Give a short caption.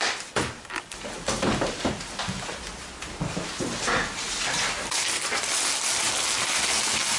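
Paper and plastic being handled.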